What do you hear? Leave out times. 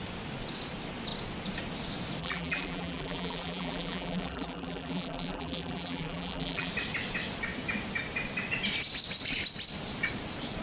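Wild songbirds calling over a steady outdoor hiss: scattered high chirps and a thin held whistle.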